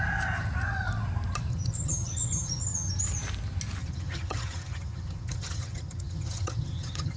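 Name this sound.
rooster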